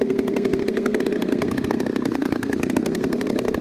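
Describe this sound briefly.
CRGF 15cc two-stroke model-aircraft gasoline engine running steadily during its break-in, a fast, even buzz of firing strokes.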